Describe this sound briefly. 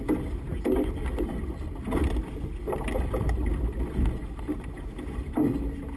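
Wind buffeting a small open motorboat in choppy water.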